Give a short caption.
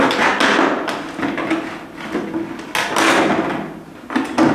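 Box cutter slicing a square opening in a thin plastic water bottle: a dense run of crackles and sharp clicks as the blade punctures the plastic and the bottle wall flexes, with a couple of brief lulls.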